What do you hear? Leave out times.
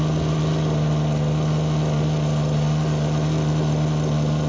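A 10 cc single-cylinder glow (nitro) model-aircraft engine turning its propeller, running steadily at low throttle just after starting.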